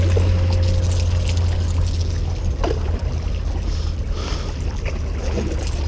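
A low steady drone that slowly fades, with light water splashing and a few small knocks as a hooked fish is drawn in against the rocks at the water's edge.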